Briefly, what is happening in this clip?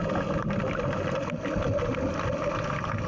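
Muffled underwater sound picked up by a diving camera: steady water noise with irregular gurgling and a constant low hum underneath.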